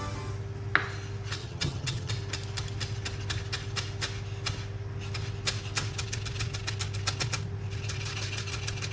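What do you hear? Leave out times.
Chef's knife rapidly chopping curly parsley on a bamboo cutting board.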